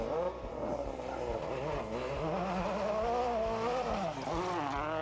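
Ford Fiesta RS WRC rally car's 1.6-litre turbocharged four-cylinder engine at full effort, its pitch climbing and dropping again and again with throttle and gear changes, louder near the end as the car comes close.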